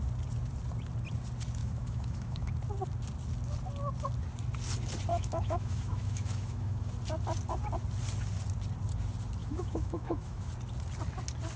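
Young Buff and Lavender Orpington chickens clucking in short calls that come in small clusters, about five times, over a steady low rumble.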